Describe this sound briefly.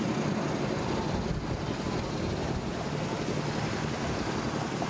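An engine running steadily, with wind noise on the microphone.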